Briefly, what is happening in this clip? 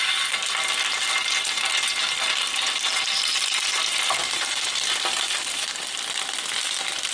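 Patties frying in a square nonstick pan, sizzling and crackling with many fine pops.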